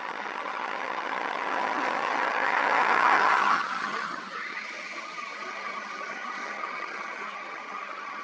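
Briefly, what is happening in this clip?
Road traffic passing close by: a car.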